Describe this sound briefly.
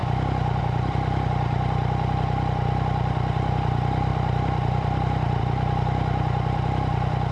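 Yamaha MT-09's three-cylinder engine running steadily at low speed in slow, stop-and-go traffic, with an even, unchanging note.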